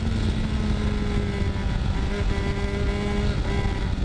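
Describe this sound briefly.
Motorcycle engine running on the road, its note rising and falling again and again as the throttle opens and closes, with steady wind noise over it.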